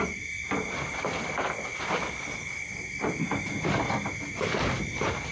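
Crickets and other night insects trilling steadily, with scattered rustles and knocks from someone moving about and handling bedding on a wooden hut floor.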